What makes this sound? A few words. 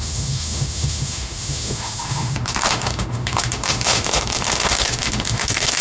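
plastic bag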